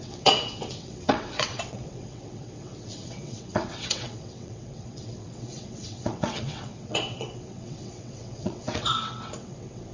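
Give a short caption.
A long slicing knife tapping and clicking against a plastic cutting board as a smoked brisket is sliced: a dozen or so short, sharp knocks at uneven intervals.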